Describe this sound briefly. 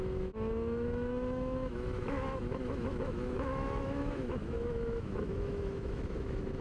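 2006 Suzuki GSX-R1000 inline-four engine under way.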